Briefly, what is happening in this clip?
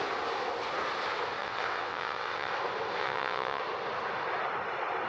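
Jet airliner's engines: a loud, steady rush of engine noise, with a faint high whine that fades out in the first moment.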